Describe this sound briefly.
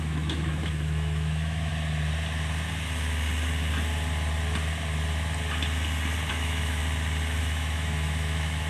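Hitachi mini excavator's diesel engine running steadily while the machine digs and swings its boom, with a few short sharp knocks.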